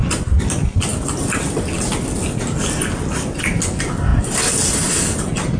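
Eating by hand: fingers squishing and mixing wet pakhala rice in steel bowls, with soft chewing and small clicks. A brief louder hiss comes about four and a half seconds in.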